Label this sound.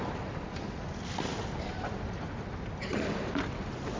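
tennis rally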